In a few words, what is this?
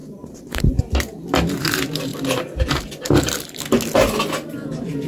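handling noise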